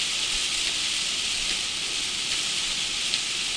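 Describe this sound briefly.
Heavy rain pelting the windshield and roof of a moving vehicle, heard inside the cab: a steady hiss with a few sharper ticks of individual drops.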